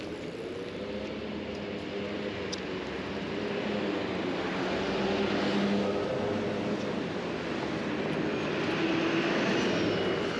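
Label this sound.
vehicle engine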